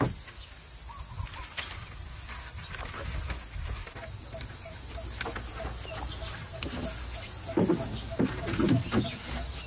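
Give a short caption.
Steady high-pitched buzzing of insects.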